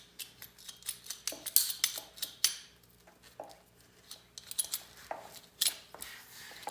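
Hand-held PEX tubing cutter squeezed repeatedly around blue PEX pipe, giving irregular sharp clicks and snips as its blade works through the tubing.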